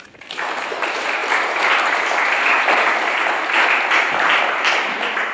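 Applause from a small seated audience, many separate claps, starting about half a second in and fading out near the end.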